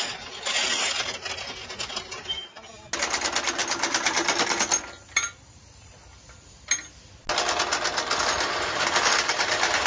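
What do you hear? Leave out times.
Heavy impact wrench hammering on excavator track shoe bolts in rapid runs.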